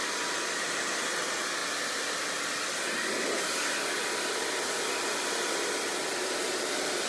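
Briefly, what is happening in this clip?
Blow dryer running steadily, blowing air over freshly bathed cats in a wire cage.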